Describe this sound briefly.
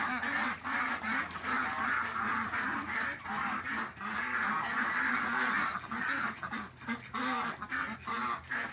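A flock of domestic ducks quacking continuously in a dense overlapping chorus as a herding dog pushes them around.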